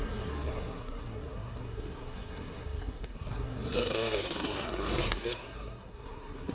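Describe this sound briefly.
ATV engine running under throttle on a rough trail, its pitch rising and falling with the throttle.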